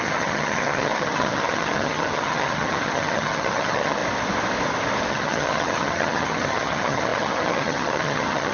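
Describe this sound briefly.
Water pouring over a small spillway and splashing onto rocks below: a steady, unbroken rush of running water.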